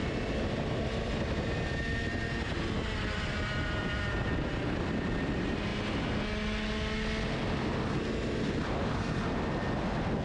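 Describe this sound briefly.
Old IAME two-stroke kart engine at racing speed, its pitch falling as the kart slows into corners and climbing again as it accelerates out, several times over.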